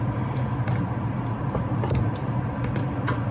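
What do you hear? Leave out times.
Metal kitchen tongs clicking and tapping while handling marinated chicken pieces, with soft wet squishes of the meat, over a steady low hum.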